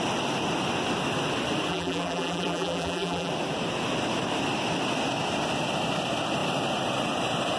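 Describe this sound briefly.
Water rushing over a rock slab at the top of a waterfall, a steady rushing noise.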